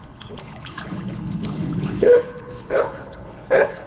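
A dog barking: three loud barks about three-quarters of a second apart, starting about two seconds in.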